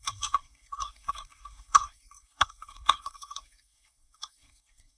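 Computer keyboard keys clicking as code is typed: a run of quick keystrokes that thins out after about three and a half seconds, then a couple of isolated taps.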